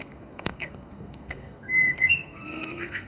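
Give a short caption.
Plastic toy horse figures knocked and tapped on a wooden floor, a scatter of sharp clicks.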